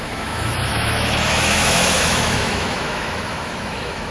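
A car driving by on the street. Its engine rumble and tyre noise swell to a peak about two seconds in, then fade.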